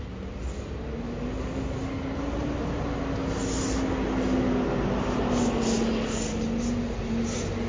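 Motor vehicle engine passing nearby: a steady hum that grows louder to a peak about five and a half seconds in, then fades.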